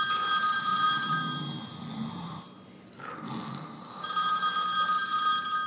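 Telephone ringing twice, each ring a steady multi-tone sound about two seconds long.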